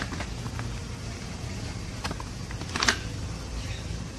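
Small metal pet-food cans being handled in a cardboard box: a cluster of light clicks at the start, then two sharper knocks a little past two and three seconds in, over a steady low hum.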